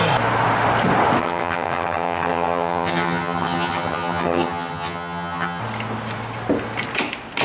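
Clicks and knocks of hand-handled plastic and metal engine parts as an ignition module and its wiring are fitted back in an engine bay, over a steady low hum. A rushing noise fills the first three seconds.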